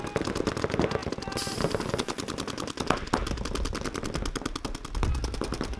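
Paintball markers firing rapidly: a dense, continuous stream of sharp pops that overlap without a break.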